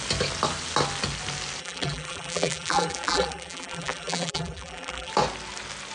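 Pork belly slices with scallion, ginger and garlic sizzling in hot oil in a wok while a steel ladle stir-fries them, the aromatics being fried until fragrant. Sharp clacks and scrapes of the ladle on the wok come at irregular intervals over the steady sizzle, the loudest about five seconds in.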